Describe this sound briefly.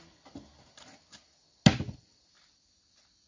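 Long green bamboo poles sliding down a dirt bank and knocking together in several bursts.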